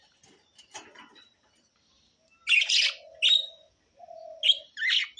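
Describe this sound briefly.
A group of budgerigars chattering.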